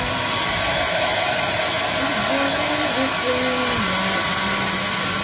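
Handheld hair dryer running steadily: an even rush of air with a thin, steady whine.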